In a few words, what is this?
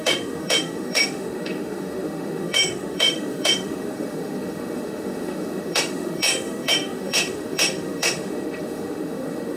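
hammer on anvil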